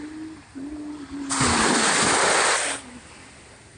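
Small sea waves washing up on a sandy beach, with one wave surging in loudly about one and a half seconds in and fading after about a second and a half. A faint low humming tone sounds under the first half.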